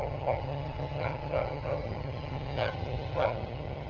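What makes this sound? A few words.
dog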